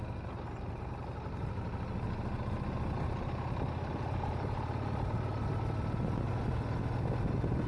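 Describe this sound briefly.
A motorcycle engine running under way.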